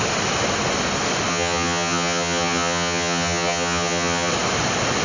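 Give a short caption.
Small snowmelt-fed mountain waterfalls pouring and splashing down a grassy slope in a steady rush of water.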